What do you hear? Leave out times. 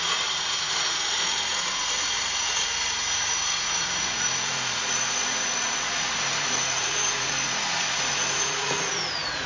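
Corded reciprocating saw with a new metal-cutting blade sawing through a thick polished steel closet rod clamped in a vise.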